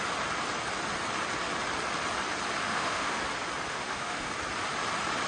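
Rain falling steadily: an even hiss with no separate events.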